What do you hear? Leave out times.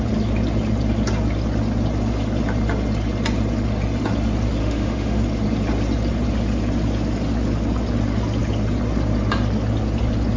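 Ripe plantain slices frying in oil in a skillet, a steady sizzle.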